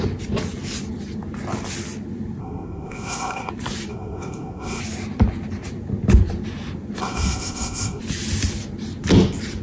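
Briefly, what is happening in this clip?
Hands handling an iPad in a folio case on a table: a string of separate sharp clicks and taps as the cover is folded shut and the pencil flap closed over the Apple Pencil.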